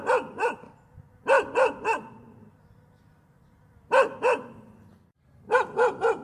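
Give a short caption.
A dog barking over and over in quick runs of two to five barks.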